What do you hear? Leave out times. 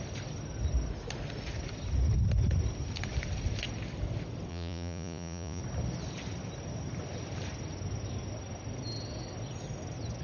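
Outdoor nature ambience: a steady, thin, high-pitched insect drone.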